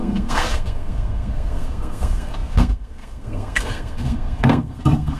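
Motorhome kitchen fittings being handled: a cupboard door with a pull-out wire basket tray, and the worktop cover over the sink, giving a series of knocks and clunks. The sharpest knock comes about three seconds in, with another near the end.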